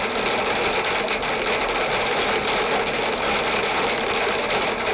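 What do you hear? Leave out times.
Hail and torrential rain drumming on a car's roof and windscreen, heard from inside the car: a loud, dense, unbroken clatter.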